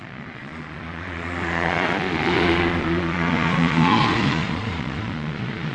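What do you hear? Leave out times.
Road traffic passing close by: vehicle engines swell and fade one after another, several times over, against a steady background rumble.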